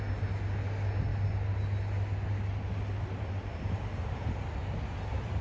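Steady low engine hum with a constant wash of outdoor noise.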